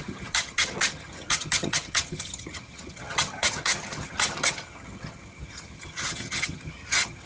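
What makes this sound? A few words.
knife cutting onion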